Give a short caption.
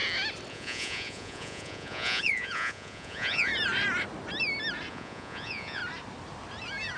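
Cockatoos calling: a series of short squawks.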